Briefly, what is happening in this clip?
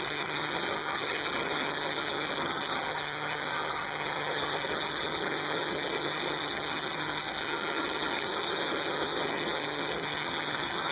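Stump grinder running, its engine under steady load as the cutter wheel chews into the stump and soil, the sound swelling and easing a little as the cutter is swung back and forth.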